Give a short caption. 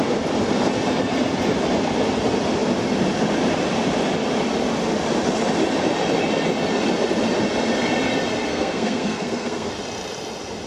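DB class 115 electric locomotive hauling two ICE intermediate cars past at speed.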